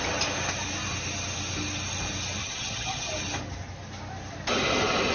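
TIG welding arc hissing steadily as a tack weld is laid on a corner of a thin sheet-steel box with a Stahlwerk CT 520 P inverter welder. The arc cuts off about three and a half seconds in and strikes again about a second later.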